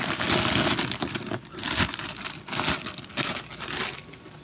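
Clear plastic bag crinkling and rustling as it is handled, in irregular crackles that die away near the end.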